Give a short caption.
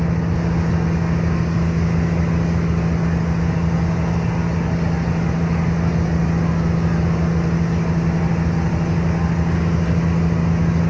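Car ferry's diesel engines running steadily with a strong, even low hum, under a rush of wind and water.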